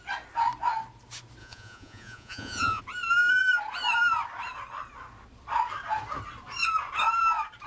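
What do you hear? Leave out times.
Mame Shiba puppy giving many short, high-pitched yips and whines in clusters.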